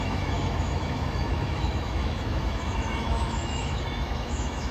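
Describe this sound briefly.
Low steady hum of an Avanti West Coast Class 390 Pendolino electric train at the platform, slowly fading, with small birds chirping over it.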